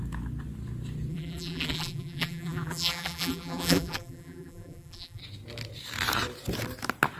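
Paper pages of a spiral-bound desk calendar turned by hand, rustling and crackling. One page turn comes around the middle and another near the end.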